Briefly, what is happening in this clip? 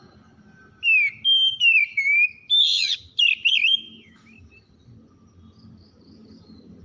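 Oriental magpie-robin singing.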